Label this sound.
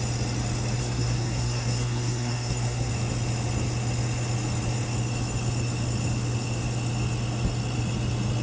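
compressor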